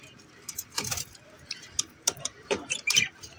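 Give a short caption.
Budgerigars in an aviary making scattered short, high chirps, among irregular sharp clicks and light rattles.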